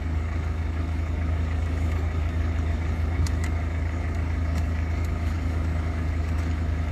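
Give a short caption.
Car engine idling with a steady low hum.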